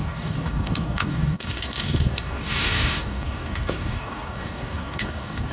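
Aerosol spray paint can giving one short hiss of about half a second, halfway through, among a few sharp clicks and taps over a low steady rumble.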